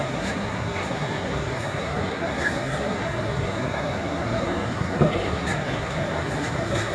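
Steady hum of city traffic, with two brief knocks, about two and five seconds in.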